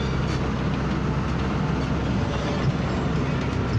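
Inside a moving government bus: a steady, loud low engine drone, with the bus body and fittings rattling as it drives on.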